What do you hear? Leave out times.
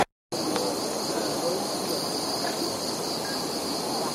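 Chorus of night insects trilling steadily at several high pitches with a faint pulsing.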